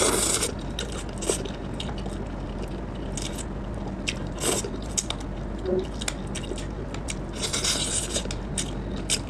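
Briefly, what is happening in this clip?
Close-miked eating of bony braised fish with chopsticks: wet chewing, lip smacks and many small sharp mouth clicks.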